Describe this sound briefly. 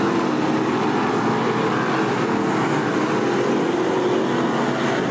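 Several limited late model dirt-track race cars' V8 engines running hard around a clay oval: a loud, continuous engine drone whose pitch rises and falls as the cars pass and go into the turns.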